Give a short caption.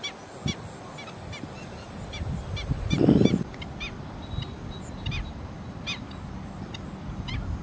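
Black-winged stilts calling.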